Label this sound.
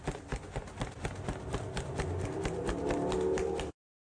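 hand fan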